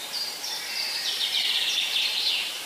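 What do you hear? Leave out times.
Songbirds singing in the open.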